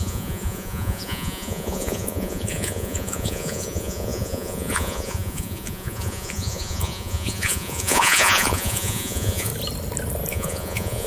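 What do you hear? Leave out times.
Water trickling and sloshing around a wading angler as he handles a common carp on a floating unhooking mat, with scattered small drips and clicks.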